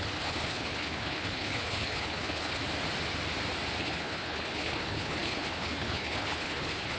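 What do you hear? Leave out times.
Large indoor fountain: water from a central jet and stepped cascades splashing steadily into its pools.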